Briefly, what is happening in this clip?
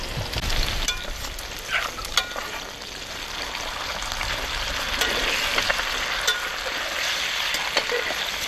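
Potato wedges frying in oil in a pot: a steady sizzle with crackles, and a few scrapes and clicks of a metal fork stirring them.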